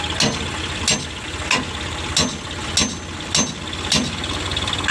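Metal being struck with a hammer at an even pace, about eight or nine blows, each roughly two-thirds of a second apart, at the front of an overturned tractor. A diesel engine idles underneath.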